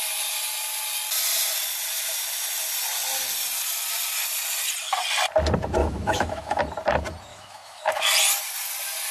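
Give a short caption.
Handheld concrete cutter grinding a vertical cut through a pebbledash-rendered brick wall: a steady grinding hiss.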